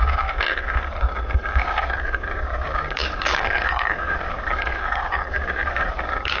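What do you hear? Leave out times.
Wooden balls rolling along the grooved wooden blocks of a marble run: a continuous rolling rumble with a ringing wooden tone, broken by many sharp clacks as balls knock into each other and the track.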